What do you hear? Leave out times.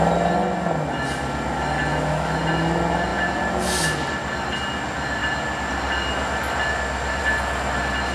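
Five Union Pacific diesel locomotives hauling a freight train at slow speed, their engines a steady low drone with high steady whines, growing somewhat louder as they draw near and pass.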